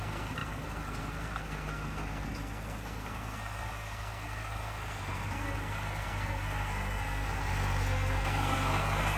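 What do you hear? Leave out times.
Heavy diesel engine running continuously with a steady low hum.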